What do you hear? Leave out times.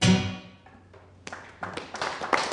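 A last chord strummed on an acoustic guitar, ringing out briefly.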